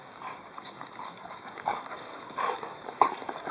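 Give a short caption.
A Labrador retriever's paws crunching in snow as it trots about.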